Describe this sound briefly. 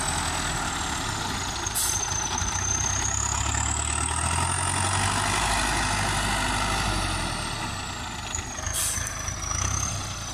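MTZ 820.4 tractor's turbocharged diesel engine revving up and down as the tractor manoeuvres, with a high whine rising and falling along with the engine speed.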